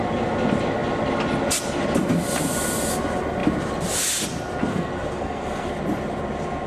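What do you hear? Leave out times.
Diesel road-switcher locomotive rumbling steadily as it rolls slowly past at close range.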